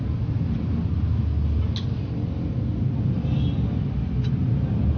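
Steady low rumble, with a sharp clink about two seconds in and a fainter one a couple of seconds later.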